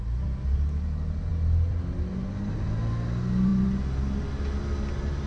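A BMW 3.0 CSi's fuel-injected 3-litre inline-six engine pulling away under throttle. It is a steady low rumble at first, then its pitch rises from about halfway through as the car accelerates.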